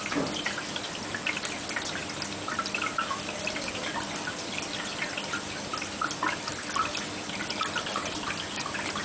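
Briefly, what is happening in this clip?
Aquarium water dripping and trickling: a continuous patter of small splashes, over a faint steady hum.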